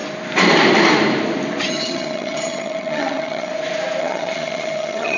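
CNC guillotine shear running: a loud burst of clatter about half a second in, then a steady, even hum from the machine.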